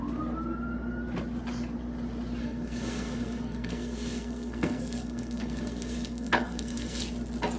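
Cooking oil sizzling as it is spread over the hot plate of a Blackstone 22-inch E-Series electric griddle, the hiss growing brighter about two and a half seconds in. A few light taps and a short rising whine near the start sit over a steady low hum.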